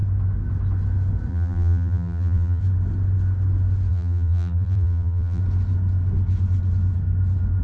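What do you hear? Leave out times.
A moving vehicle running with a steady low rumble, and a faint high whine that slowly falls in pitch over the stretch.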